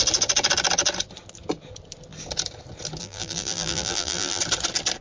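Hand screwdriver driving the nylon hinge fasteners of a Dometic 310 toilet seat assembly, giving rapid, even clicking. The clicking comes in two runs: one about a second long, then a longer one after a short pause.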